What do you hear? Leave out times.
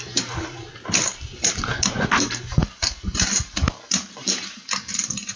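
An irregular run of small clicks and clacks.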